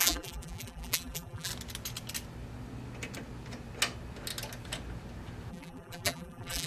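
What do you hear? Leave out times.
Hand tool clicking and scraping on a steel screw in a motorcycle's chrome primary cover: irregular sharp metallic clicks as the derby-cover screw, its hex head rounded off, is worked loose.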